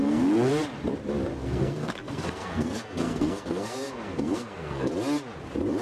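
Off-road motorcycle engine revved hard and let drop over and over, rising and falling in pitch about twice a second after one long, loud rise near the start.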